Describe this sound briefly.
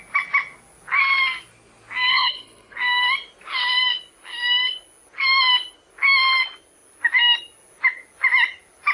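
Common moorhen calling.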